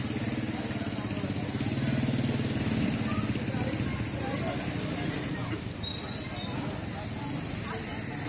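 Busy street noise: an engine running nearby with a steady low hum, people talking around it, and two short high-pitched tones near the end.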